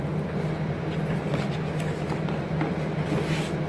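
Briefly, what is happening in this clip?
Packaging of an instrument box being handled: light rustling and scattered clicks as the white box insert is lifted.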